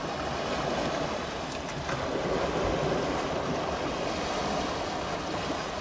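Sea waves washing ashore, a steady rushing that swells and eases gently.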